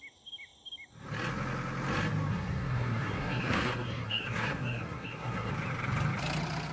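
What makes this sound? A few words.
tractor engine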